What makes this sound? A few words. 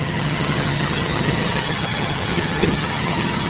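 motorbike engine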